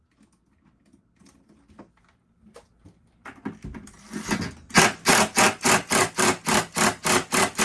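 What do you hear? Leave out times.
Cordless drill-driver backing out a screw from a cabinet toe plate.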